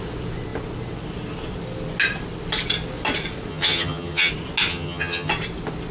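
Forks clinking and scraping against dinner plates: about a dozen sharp clinks, roughly two a second, starting some two seconds in.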